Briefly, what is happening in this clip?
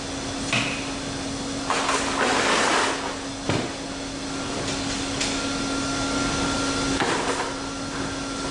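Universal testing machine running with a steady hum as it pulls a rebar coupler splice in tension, with scattered knocks and clicks.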